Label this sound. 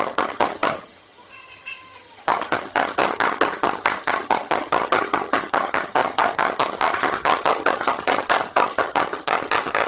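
cat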